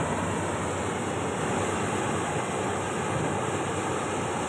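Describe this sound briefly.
Marksan K-BOS MS-1200 crawler combine harvester running steadily under load while harvesting wheat.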